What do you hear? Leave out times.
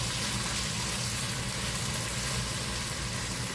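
Diced potatoes and carrots in eggplant tomato sauce sizzling in a skillet as they are stirred and reheated with a spatula, a steady hiss over a low hum.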